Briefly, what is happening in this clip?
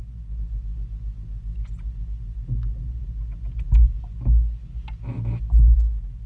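Steady low rumble, with a few sharp thumps and knocks on the boat.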